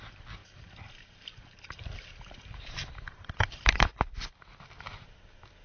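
A hooked fish splashing and slapping in shallow water as it is hand-lined in, with a few sharp, loud slaps about three and a half seconds in. Wind rumbles on the microphone.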